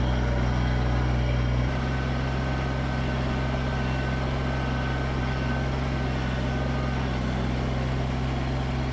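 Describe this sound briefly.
Kubota BX23S compact tractor's three-cylinder diesel engine running steadily as the loader works.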